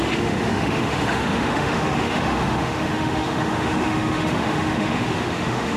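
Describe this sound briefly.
Cessna 172M's four-cylinder Lycoming engine and propeller running at low power, a steady drone, as the plane touches down and rolls out along the runway.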